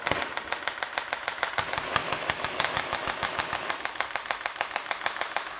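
A string of firecrackers going off in a rapid, dense crackle of bangs, dying away about five and a half seconds in.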